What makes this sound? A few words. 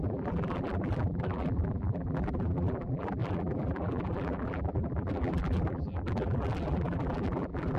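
wind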